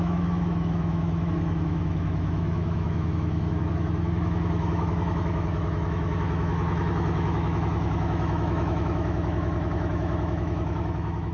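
Bugatti Vision Gran Turismo's W16 engine, just started, idling steadily. It eases a little quieter near the end.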